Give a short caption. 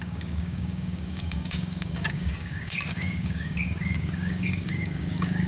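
Small wood fire of kindling and charcoal crackling with scattered sharp pops, while lumps of charcoal are handled and set on it, with several brief rustles of a plastic bag.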